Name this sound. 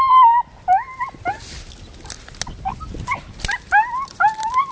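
dog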